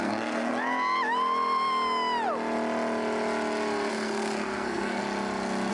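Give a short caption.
Massey Ferguson 98's Detroit Diesel 3-71 two-stroke diesel engine running steadily.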